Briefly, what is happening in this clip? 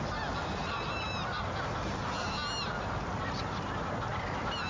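Waterfowl calling: runs of short, high, squeaky calls.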